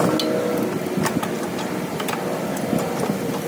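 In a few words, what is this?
welder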